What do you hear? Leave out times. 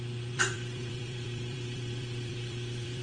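A steady low electrical hum from kitchen appliances.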